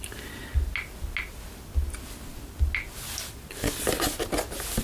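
Handling of a smartphone: a few sharp, isolated taps, then from about four seconds in a quick run of small clicks and rustling.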